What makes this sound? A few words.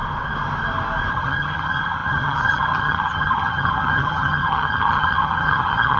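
siren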